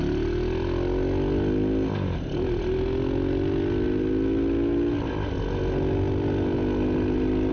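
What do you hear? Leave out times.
Mini monster truck's 454 cc Arctic Cat Bearcat engine running through a car muffler while driving on pavement.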